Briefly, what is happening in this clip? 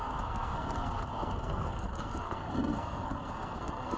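Dirt bike engine revving up and down again and again as it is ridden along a rough forest trail.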